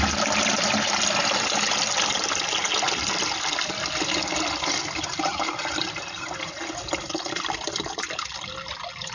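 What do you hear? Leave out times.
Homemade liquid bleach poured from a bucket through a cloth filter stretched over a sieve, a steady splashing rush of liquid.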